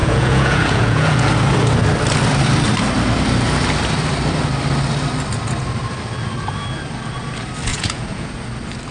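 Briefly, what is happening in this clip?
A vehicle passing by.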